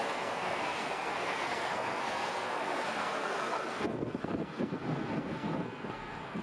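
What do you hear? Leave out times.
SBB train passing close alongside a station platform.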